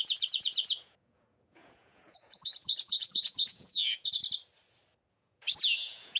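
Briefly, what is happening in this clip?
Agate canary singing in high-pitched phrases of rapid trills and rolls, broken by short pauses.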